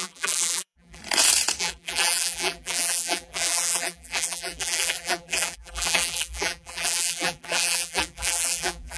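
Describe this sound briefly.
Hands squeezing and kneading slime, making a dense run of sharp wet clicks and pops as trapped air is pressed out.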